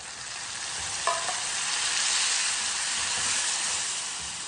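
Cooked beans spooned into hot lard with fried onion, garlic and colorau, sizzling; the sizzle swells over the first couple of seconds, then eases. A metal spoon clinks against the pans twice, about a second in and near the end.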